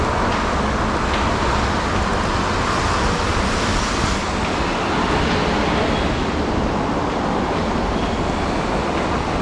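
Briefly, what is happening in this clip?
Steady urban background noise of road traffic and a railway station, dominated by a deep low rumble, with a few faint ticks.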